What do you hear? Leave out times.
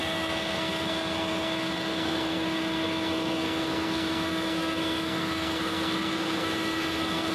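Stand-on leaf blower's engine idling.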